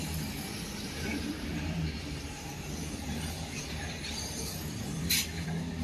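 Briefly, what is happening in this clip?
Hamburg U-Bahn train running past at low speed: a steady low motor hum over wheel-on-rail noise.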